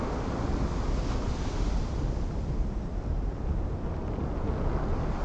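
Giant ocean waves breaking and whitewater washing, a steady heavy rumble with wind buffeting the microphone; a brighter rush of hiss swells briefly about a second in.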